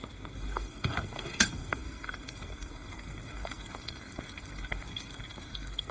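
Dough fritters frying in hot oil in a saucepan: a faint steady sizzle with small scattered crackles, and one sharper click about one and a half seconds in.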